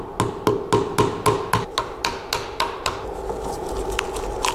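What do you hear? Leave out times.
Hand tools working on a rusty brake caliper in a vise: scattered scrapes and sharp clicks.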